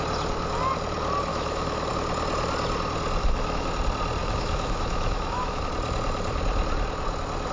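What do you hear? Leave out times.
Cat 312 excavator's diesel engine running steadily.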